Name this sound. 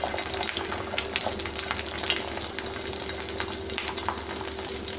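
frying food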